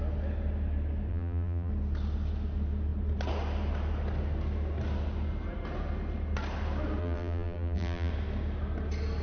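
Shuttlecock struck by badminton rackets in a doubles rally, about five hits a second or more apart, each ringing on in the echo of a large hall. A steady low hum runs underneath.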